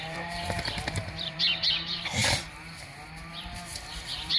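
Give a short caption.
A dog whining in a wavering pitch, with small birds chirping and a low steady hum.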